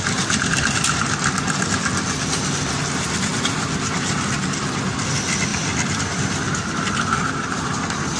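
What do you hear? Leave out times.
A model freight train running past on the track: a steady hum and the rumble of its wagon wheels rolling, with a few single clicks over rail joints.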